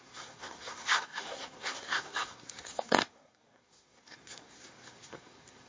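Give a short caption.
Hands rubbing and pressing cardstock against a cutting mat, smoothing a glued panel down onto a card: scratchy paper-on-paper rubbing in stretches.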